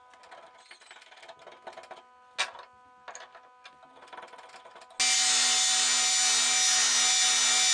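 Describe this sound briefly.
Small clicks and knocks of handwork over a steady hum.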